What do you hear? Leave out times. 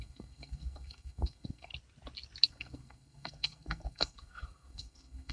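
A person chewing and biting a sandwich close to the microphone: soft, irregular mouth clicks and chewing.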